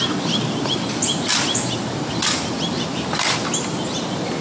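Three sharp clicks about a second apart, the honor guards' metal-tapped heels striking the stone plaza during the changing of the guard, with faint bird chirps behind.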